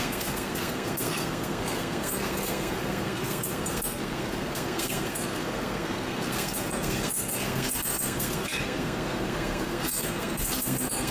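Eating at a table: scattered sharp clicks of metal forks on plates, with chewing and mouth sounds, over a steady low hum. The clicks come thickest near the end.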